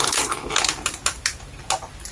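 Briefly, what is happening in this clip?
Yellow paper burger wrapper crinkling and rustling as a half-eaten hamburger is handled, with close-miked biting and chewing of the burger.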